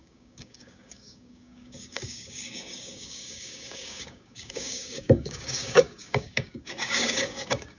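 Hands rubbing and smoothing glued paper down onto the side of a box, starting about one and a half seconds in and growing louder in the second half, with a few sharp knocks as the box is handled and turned.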